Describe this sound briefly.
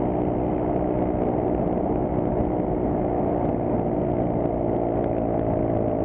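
Small dirt bike engine on the move.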